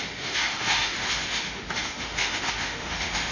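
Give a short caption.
Collapsible galvanized steel wire-mesh storage cage rattling and clanking as its mesh side panels are swung up and latched into place, in a string of irregular metallic jangles.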